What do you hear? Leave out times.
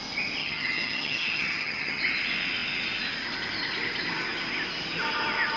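Outdoor nature ambience: a steady high-pitched insect drone, like crickets, with scattered bird calls over it.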